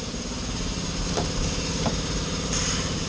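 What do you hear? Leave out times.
A machine runs steadily with light ticking.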